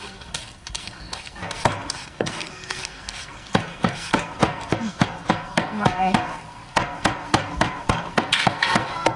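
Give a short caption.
A cleaver chopping raw pork into mince on a wooden chopping block.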